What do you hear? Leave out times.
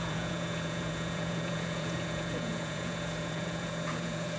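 Potter's wheel electric motor running with a steady hum.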